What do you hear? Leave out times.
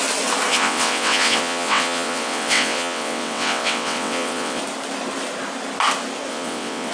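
A spoon spreading thick tamarind chutney over toasted bun halves, with soft scrapes and scattered sharp clicks of the spoon.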